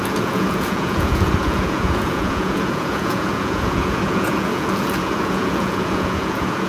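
Steady whooshing background noise, with a few soft clicks and rustles as hands tear a fried luchi on a plate. A brief low thump comes about a second in.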